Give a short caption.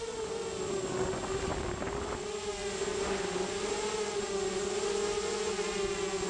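Hexacopter's motors and propellers running with a steady buzzing pitch that wavers up and down as the throttle is worked.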